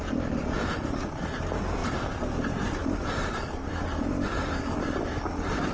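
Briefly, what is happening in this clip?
Beta 300 RR two-stroke enduro bike engine running at low, uneven revs as it crawls over rock, the revs rising and falling with the throttle.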